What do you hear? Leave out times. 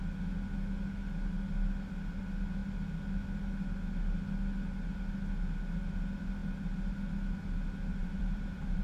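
Airbus A320 flight-deck noise in the climb: a steady drone of engines and airflow, with a low hum and a faint steady higher tone.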